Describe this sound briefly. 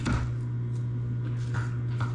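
Knife slicing garlic on a cutting board.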